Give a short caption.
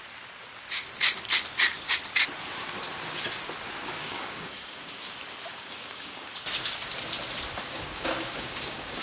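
A chef's knife slicing potatoes on a wooden cutting board.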